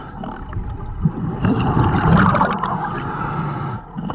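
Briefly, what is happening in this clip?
A scuba diver breathing through a regulator underwater.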